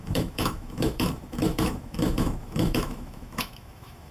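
Ratchet head of a torque wrench clicking in short back-and-forth strokes, about three clicks a second, as an ATC front fork's top cap is tightened to about 25 pounds. The clicking stops about three and a half seconds in.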